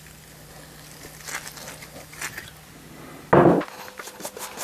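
Two short hisses from a WD-40 aerosol spray can, then a single sharp thump about three and a half seconds in, followed by light crackling ticks.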